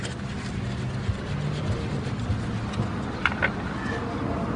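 Low steady background hum with a few faint metallic clicks as a rear brake caliper is set onto its bracket and its bolts are started by hand.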